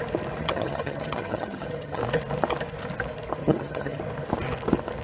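Self-balancing personal transporter's tyres rolling over loose river-bed gravel and pebbles, with irregular crunching and stones clicking, over a steady electric motor whine.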